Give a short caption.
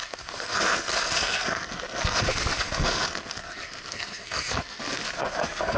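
Rustling and scraping of clothing and gear against cave rock, with irregular knocks and handling noise from the camera, as someone crawls through a narrow cave passage.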